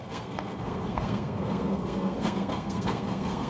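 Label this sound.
cable car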